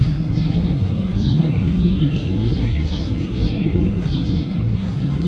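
Small birds chirping repeatedly over a steady low rumble of outdoor background noise.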